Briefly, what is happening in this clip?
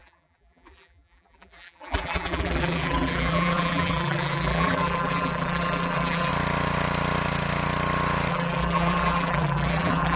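A few light clicks.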